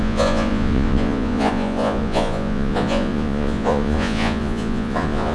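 Light, irregular metallic clicks and taps, about two to three a second, as a thin grounding wire is handled and worked against a steel mounting channel. A steady low hum runs underneath.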